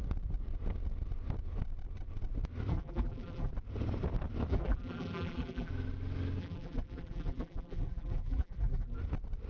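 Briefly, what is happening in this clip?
Honda Transalp motorcycle engine running steadily while riding, with heavy wind buffeting on the microphone.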